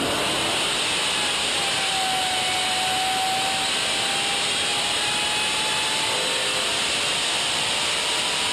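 Supercharged V8 on an engine dyno running hard at full throttle under load during a dyno pull. It is a loud, steady sound whose pitch climbs slowly as the revs rise.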